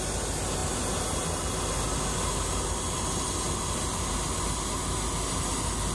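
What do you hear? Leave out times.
Steady turbine hiss and whine from a Boeing 777-300ER standing on the apron.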